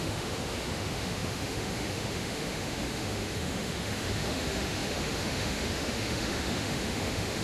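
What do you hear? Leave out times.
Bou Sra waterfall in full muddy flood, its water rushing in a loud, steady roar with no let-up.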